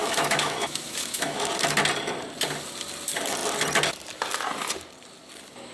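Thin plastic packaging bags crinkling in repeated bursts about every half second as a gloved hand presses down on the filled bags. The crinkling stops about five seconds in, leaving quieter room noise.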